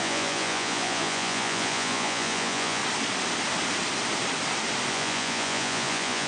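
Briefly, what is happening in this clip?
Lichtenhain waterfall pouring over the sandstone rocks in full flow, released from the weir above: a steady, loud rushing of falling water.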